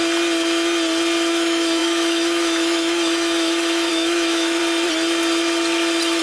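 Truck-mounted knuckle-boom crane's engine and hydraulics running with a steady motor whine, one held pitch with overtones that wavers briefly about five seconds in.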